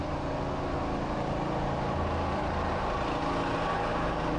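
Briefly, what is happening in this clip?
Street traffic.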